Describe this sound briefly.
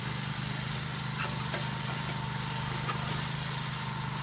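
John Deere 318 garden tractor's engine running steadily under load as the tractor pushes dirt and sod with a front blade. The engine note dips a little now and then.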